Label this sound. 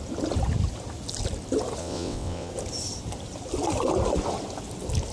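water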